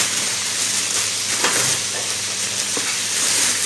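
Food frying in a pan, a steady sizzle, with a few light clicks.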